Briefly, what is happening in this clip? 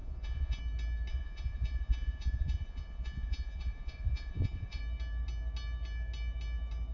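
Canadian National freight locomotive approaching, its air horn sounding two long chords.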